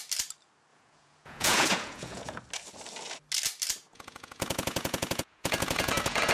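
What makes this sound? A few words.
gunfire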